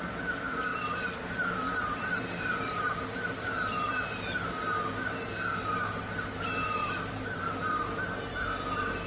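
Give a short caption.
Birds calling.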